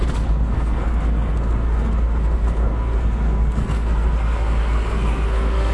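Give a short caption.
Steady noise of a vehicle driving at speed on the highway: engine and road rumble with a heavy low drone that holds even throughout.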